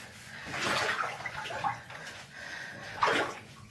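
Water sloshing and splashing in a bathtub as a wet dog is lathered and rubbed by hand, with a burst of splashing about a second in and a sharper, louder splash just past three seconds.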